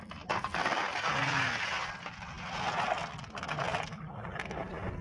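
Glass marbles clicking as they drop into a basin of water, followed by the water sloshing and swirling in the basin for a few seconds as the marbles are washed.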